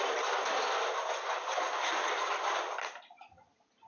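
Close rustling and rattling as hands handle a small item, ending in a sharp click about three seconds in.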